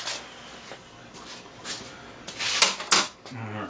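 Light metallic clicks of hand tools being handled at a lower-unit pressure-test fitting, with a louder clattering scrape of metal on metal about three seconds in.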